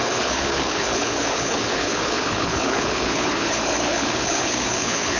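DJI six-rotor agricultural spray drone hovering just after lift-off, its propellers running steadily and loudly.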